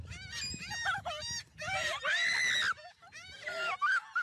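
A flock of gulls calling, many shrill, wavering calls overlapping, with one longer, louder call about two seconds in.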